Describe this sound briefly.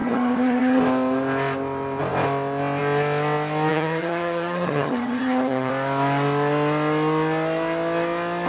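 BMW M4 GT4 race car's twin-turbo straight-six, heard from inside the cockpit, pulling hard along the track, its note rising and falling with the throttle and breaking with a sharp crack at each shift.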